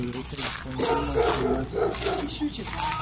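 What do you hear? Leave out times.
A dog barking now and then over indistinct voices, with scattered crunching steps on gravel.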